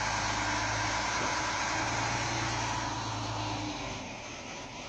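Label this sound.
truck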